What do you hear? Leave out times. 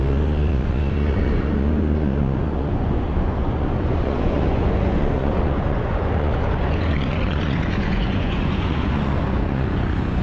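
Steady engine drone of a moving road vehicle under rushing wind and road noise.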